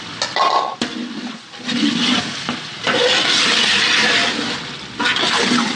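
A metal slotted spoon stirring and clinking against a large metal cooking pot, with a few sharp knocks early on. Chicken, tomatoes and green chillies sizzle in hot oil, with a spell of hissing frying in the middle.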